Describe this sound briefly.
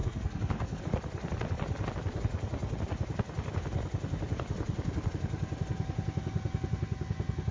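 Helicopter in flight heard from inside the cabin: a loud, steady, rapid rotor beat with a steady whine over it.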